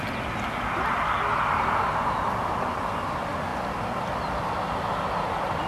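Boeing 747-200 freighter's jet engines running as the airliner rolls out along the runway after landing. It is a steady rushing noise that swells about a second in.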